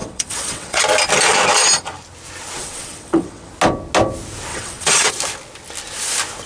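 Steel lathe tooling being handled as a live-centre tip is changed: a series of separate metal clinks and knocks, a couple of them ringing briefly, with rustling of hands on the parts between them.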